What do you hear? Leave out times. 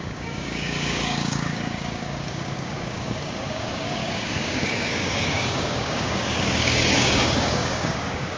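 Road traffic on a busy ring road.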